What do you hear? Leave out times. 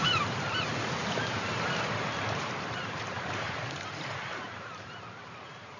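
Bird calls over a steady rushing wash, the ambient tail of the background track.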